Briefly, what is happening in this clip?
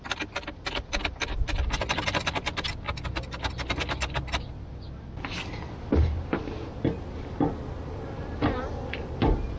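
A hydraulic bottle jack being pumped.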